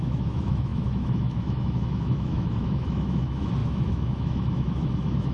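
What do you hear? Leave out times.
Piper PA-32 Cherokee Six's six-cylinder engine and propeller running as the plane rolls along a dirt strip.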